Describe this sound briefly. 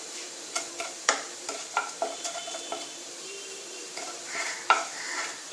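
Wooden spatula stirring mustard seeds in a little hot oil in a nonstick pan, with irregular scraping clicks and taps against the pan and a faint sizzle as the oil heats.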